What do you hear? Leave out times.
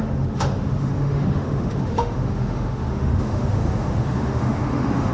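A steady low engine hum, like a vehicle running nearby.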